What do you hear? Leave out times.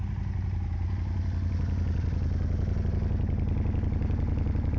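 Aprilia Tuono Factory's 60-degree V-twin motorcycle engine idling steadily.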